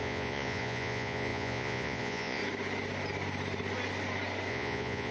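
Fishing boat's engine running steadily under way, a constant hum, over the rush of the churning wake.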